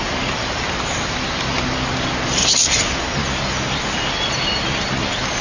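Steady background hiss with a low hum, and one brief high-pitched chirp about halfway through.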